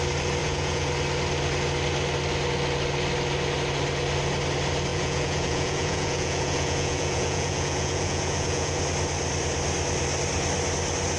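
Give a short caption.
Hawker Sea Fury T20's piston engine running steadily in flight, heard from inside the cockpit as a loud, even drone over rushing air.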